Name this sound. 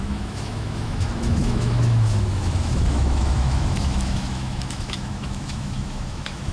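vehicle engine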